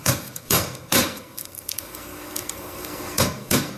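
Hammer driving a nail through the top piece of metal flashing on an asphalt-shingled roof section: four quick blows, a pause of about two seconds, then three more.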